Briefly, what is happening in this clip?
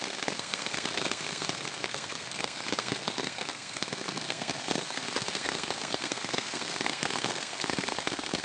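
Hail and heavy rain pelting down.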